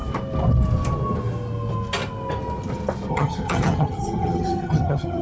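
Mitsubishi GTO-VVVF inverter on a 70-000 series electric train whining with several tones that fall slowly in pitch as the train slows, over steady running rumble. Sharp clunks from the wheels over rail joints and points come a few times, loudest about half a second in and near the middle.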